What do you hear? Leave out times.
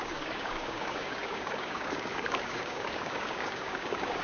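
River water running steadily over stones, an even babbling rush of flowing water.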